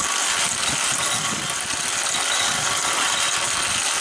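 ATV engine running steadily, used as a moving cow simulator alongside a horse working the fence.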